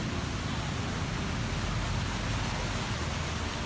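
Heavy rain pouring in a steady hiss onto a flooded street.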